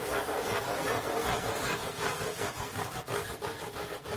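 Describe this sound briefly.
Fingernails scratching in small, quick circles on the corrugated cardboard lid of a Pizza Hut pizza box.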